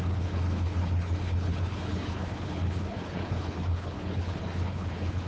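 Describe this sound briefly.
Steady low diesel rumble of concrete mixer trucks and truck-mounted concrete pumps running during a continuous concrete pour.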